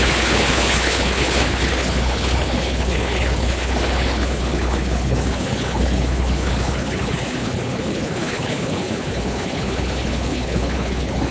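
Wind buffeting the microphone over a steady rush of choppy water, heard from a moving boat. The low rumble drops out briefly a little past the middle and again for a couple of seconds later on.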